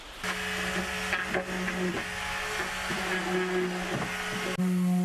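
Handheld electric sander starting up about half a second in and running steadily with a high motor whine, sanding a stitch-and-glue plywood kayak. A brief dropout comes near the end, after which it runs louder.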